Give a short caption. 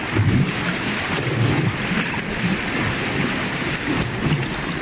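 Sea waves washing and splashing against shoreline rocks, with wind buffeting the microphone in irregular low gusts.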